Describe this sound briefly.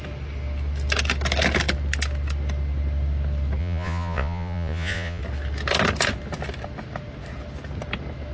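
Sharp clicks and clatters of parts being handled inside a car door stripped of its trim panel, a few at a time over a steady low hum.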